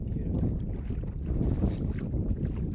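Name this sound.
wind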